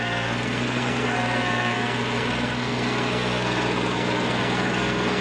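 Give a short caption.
Kubota B6100's three-cylinder diesel engine running steadily while the tractor's front loader lifts and dumps a bucket of dirt.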